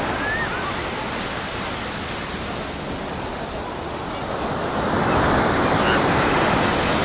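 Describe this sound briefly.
Storm surf on a sandy beach.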